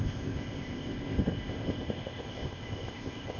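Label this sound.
train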